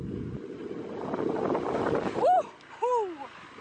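Wind rushing over the microphone, building up over about two seconds. Then a voice makes a short rising 'ooh' followed by a falling one.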